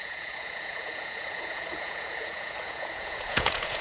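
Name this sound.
animal chorus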